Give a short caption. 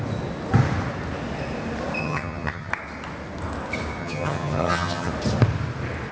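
Table tennis ball being struck back and forth in a doubles rally.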